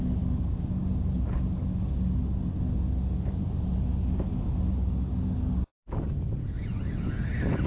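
Low, steady drone of a passing tanker and tug's diesel engines, with wind buffeting the microphone. After a short cut about two-thirds of the way through, the drone gives way to wind noise and water splashing at the boat's side.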